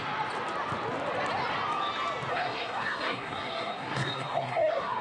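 Indoor volleyball rally: a few sharp ball hits and players moving on the court over a steady din of many shouting voices from players and spectators in a large hall.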